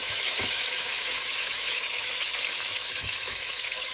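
Sliced garlic and green chillies sizzling in hot oil in a pan, stirred with a wooden spoon, with a couple of soft knocks of the spoon against the pan.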